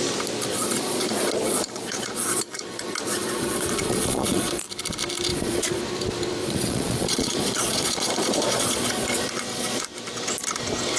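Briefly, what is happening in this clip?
A tap being turned into the threaded end of a steel exhaust pipe clamped in a vise: faint metal scraping and light clicks as the tap chases the threads and clears burrs from the saw cuts. Much of it is fast-forwarded.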